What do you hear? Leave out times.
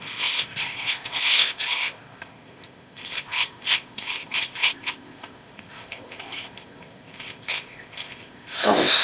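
Bevel gears of a homemade RC-truck rear axle clicking and rattling as the threaded axle is turned by hand.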